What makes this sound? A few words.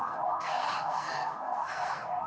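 breathing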